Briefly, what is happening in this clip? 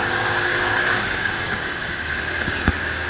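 Racing kart engine heard from onboard at full race pace.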